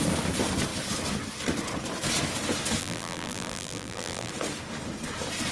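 Two Alaskan Malamutes wrestling in deep snow: low play grumbles and growls over the scuffing and crunching of snow as they churn it up.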